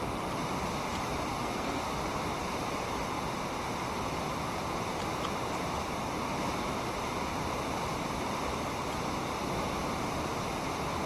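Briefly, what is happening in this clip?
Fast-flowing water rushing steadily through a channel, with white water churning near the bank.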